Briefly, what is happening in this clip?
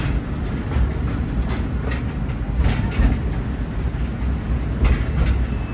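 Narrow-gauge forest railway train running, heard from an open-sided passenger car: a steady low rumble with irregular clicks and clacks from the wheels on the track.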